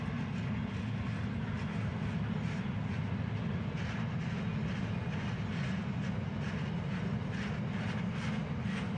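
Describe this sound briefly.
Freight train wagons of a steel train rolling past: a steady low rumble of steel wheels on rail.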